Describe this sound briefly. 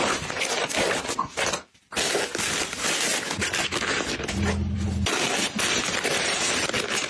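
Crinkling and rustling of plastic packaging and disposable diapers being handled. It comes in stretches of dense crackle broken by a few short pauses.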